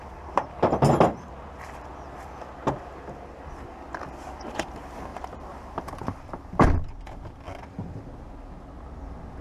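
Pickup truck's driver door shutting with one heavy thump about six and a half seconds in, after scattered knocks and clicks as someone climbs into the cab. A steady low hum runs underneath.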